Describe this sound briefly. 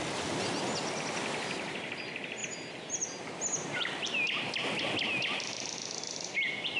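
Birdsong soundscape played over the venue speakers: scattered chirps and quick trills over a soft rushing hiss that swells and fades a few times.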